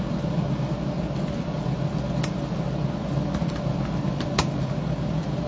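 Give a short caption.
Steady low room hum.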